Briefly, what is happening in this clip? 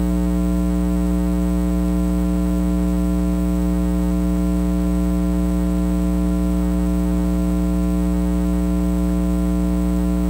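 Steady electrical mains hum, a low buzz made of many even tones that never changes, with nothing else heard above it.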